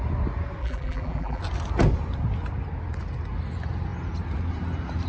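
A single sharp slam about two seconds in: the 2020 Chevrolet Silverado crew cab's driver door being shut, over a steady low rumble.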